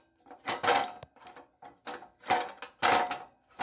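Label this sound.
compression tester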